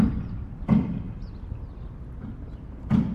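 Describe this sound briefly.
A steady low rumble with two pairs of sharp knocks, each knock ringing briefly.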